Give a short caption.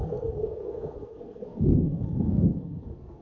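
Muffled underwater water noise picked up by a submerged camera.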